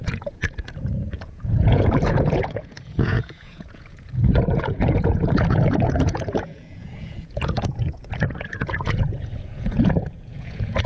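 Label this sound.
water splashing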